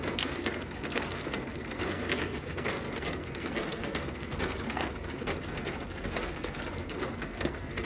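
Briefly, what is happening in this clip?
Mahjong tiles clicking and clacking as players draw, sort and discard them on an automatic mahjong table.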